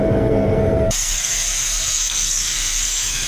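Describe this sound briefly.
Manual metal lathe running while turning a brass bush.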